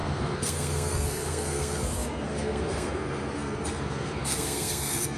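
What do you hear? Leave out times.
Aerosol can of adhesion promoter spraying onto a fiberglass bumper in three bursts.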